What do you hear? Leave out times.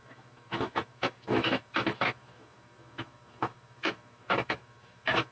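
Irregular light clicks and scrapes of hands and a small screwdriver working on a plastic wall clock case, over a faint steady hum.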